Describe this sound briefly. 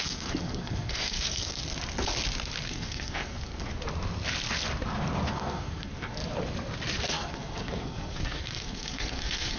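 Water sloshing and splashing in irregular bursts as a horse is sponged down from a bucket, with a couple of sharp knocks.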